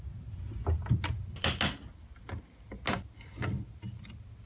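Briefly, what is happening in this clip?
Hand tools working old nails out of a wooden stool: scattered sharp metal clicks and knocks of nippers and a pry bar on nails and wood.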